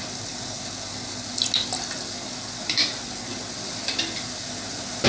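A few scattered drips and small pops from hot sauce liquid in an aluminium pot on a gas stove, over a faint steady hiss, with one louder knock about five seconds in.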